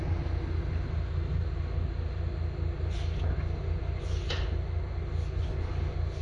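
High-pressure drain jetter running with a steady, pulsing low drone while its hose is worked into a root-choked sewer pipe, with a couple of brief scrapes about three and four and a half seconds in.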